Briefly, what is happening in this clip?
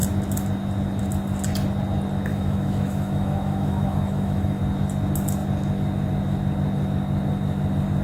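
Several cats crunching dry kibble from stainless steel bowls, many short sharp crunches scattered throughout, over a steady low hum.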